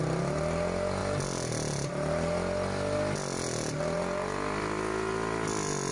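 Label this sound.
scooter exhaust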